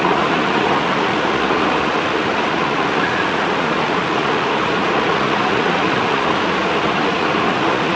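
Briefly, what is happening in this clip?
Steady mechanical hum and hiss of room background noise, even and unbroken throughout.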